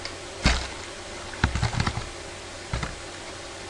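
Computer keyboard being typed on: separate keystrokes about a second in and near the end, and a short quick run of keys about halfway through, as a zone name is entered into the dispatch grid.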